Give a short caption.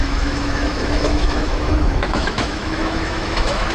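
Narrow-gauge electric tram running, its motor's whine rising steadily in pitch as the tram gathers speed. Under it are a low rumble and a few sharp clicks from the wheels on the track.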